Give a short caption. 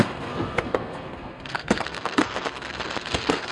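Aerial fireworks show: shells bursting in a rapid, unbroken barrage of bangs and crackles.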